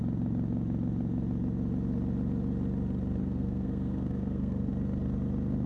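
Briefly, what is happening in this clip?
Triumph Scrambler 1200 XC's 1200 cc parallel-twin engine running steadily while the motorcycle cruises.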